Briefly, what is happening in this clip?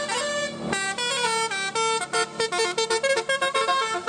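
Telolet multi-tone horn on a Jetbus 3+ coach playing a fast tune of short, stepping notes.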